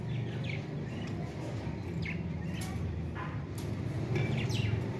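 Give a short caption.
Small caged parrots chirping.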